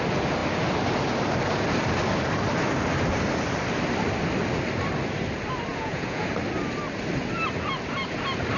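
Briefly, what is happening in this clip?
Rough sea surf washing in and drawing back, a steady rushing noise that swells and eases, with wind on the microphone.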